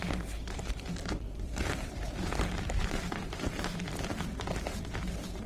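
Hands squeezing and crumbling handfuls of dyed reformed gym chalk. The powdery chalk gives a dense run of soft crunches and crackles.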